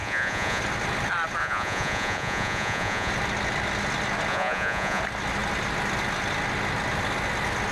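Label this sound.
fire truck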